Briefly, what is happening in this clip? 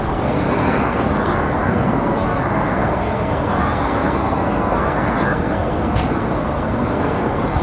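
Eastern spot-billed ducks quacking now and then over a steady background hiss.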